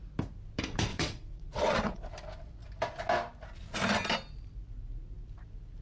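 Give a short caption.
Scrap metal pieces clanking and scraping against each other in a bucket as it is rummaged through and a rusty ball peen hammer is dug out, in several short bursts of clatter.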